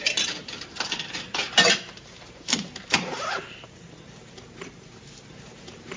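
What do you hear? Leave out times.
Coins clinking and sharp clicks and clunks from a soda vending machine being worked.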